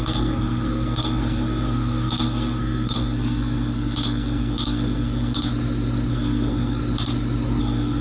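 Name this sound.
computer mouse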